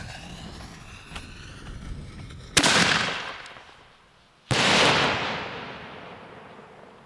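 Black A+ salute canister shells: a fading rush from the mortar launch, then two sharp salute reports about two seconds apart, each followed by a long rolling echo that dies away.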